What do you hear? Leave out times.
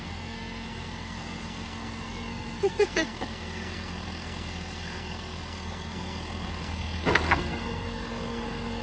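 Excavator's diesel engine running steadily, a low hum with a held tone, as its bucket is worked.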